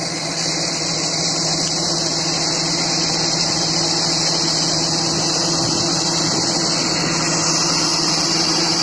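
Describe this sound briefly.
Powertrac 439 DS tractor's diesel engine running steadily at working speed while driving a front-mounted, PTO-driven multi-crop reaper through standing crop. It grows louder as the tractor comes closer.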